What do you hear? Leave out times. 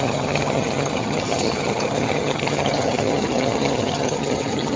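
Jebo 180 protein skimmer running on a marine aquarium.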